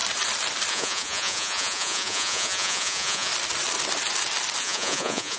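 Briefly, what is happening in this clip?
Ground fountain firework spraying sparks: a steady hiss with fine crackling, heard played in reverse.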